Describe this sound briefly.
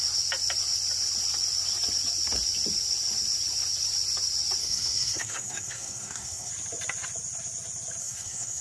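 Insects trilling steadily at a high pitch.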